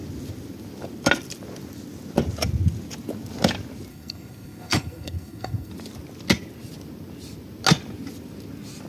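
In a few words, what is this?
striking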